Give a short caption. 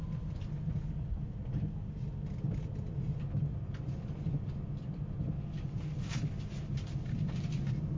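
Passenger train running, heard from inside the carriage: a steady low rumble of wheels on rails and running gear.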